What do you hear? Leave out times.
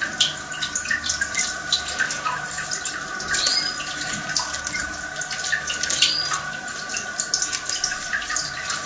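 Pruning shears snipping pairs of leaves off olive sprigs, with the rustle of the leafy twigs being handled: short sharp clicks at an uneven pace.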